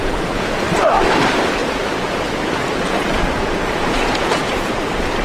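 River water splashing and lapping around a large white sturgeon held at the surface beside a wading man, with one brief louder burst about a second in.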